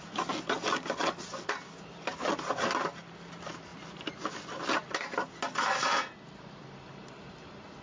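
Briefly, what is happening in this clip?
Kitchen knife scraping and cutting small fish in a stainless steel bowl, the blade clicking and scraping against the metal.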